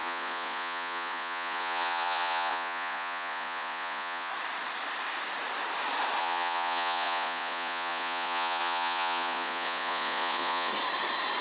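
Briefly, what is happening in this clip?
Edinburgh Trams CAF Urbos 3 electric tram running past on its rails.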